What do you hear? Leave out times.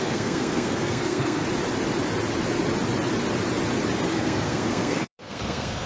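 Floodwater torrents rushing and pouring over rocks in a steady loud wash of water noise, with wind on the microphone.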